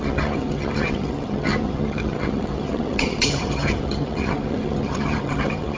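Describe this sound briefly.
Felt-tip marker writing on notebook paper, faint, with a few louder taps and clicks now and then.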